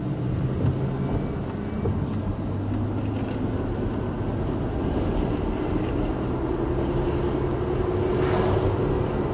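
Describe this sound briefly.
Car engine and road noise heard from inside the moving car.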